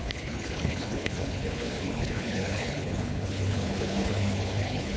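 Motor vehicle engine running in the street, a low steady hum that grows stronger about two seconds in. A few sharp clicks sound over it.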